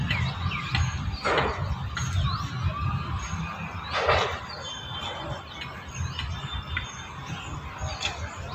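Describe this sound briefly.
Several birds chirping and calling, short repeated notes all through.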